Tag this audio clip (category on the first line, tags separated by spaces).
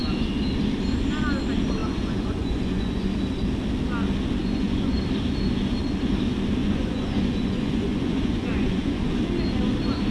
Soundscapes > Nature
alice-holt-forest nature natural-soundscape artistic-intervention raspberry-pi soundscape sound-installation modified-soundscape weather-data phenological-recording data-to-sound Dendrophone field-recording